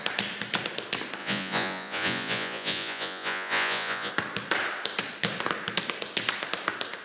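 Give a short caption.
Tap shoes striking the floor in a fast tap dance: a rapid, uneven stream of sharp taps with shifting accents.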